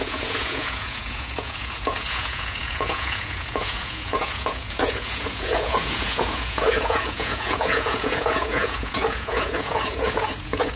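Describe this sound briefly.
Eggs sizzling in hot oil with fried garlic in a metal wok.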